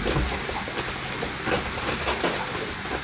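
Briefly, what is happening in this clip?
Newborn husky puppies giving a few brief squeaks.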